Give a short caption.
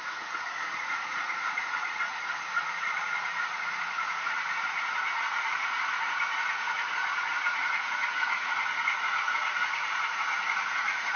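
Model trains running on a layout: a steady whirring and rattling of small electric locomotives and coaches on the track.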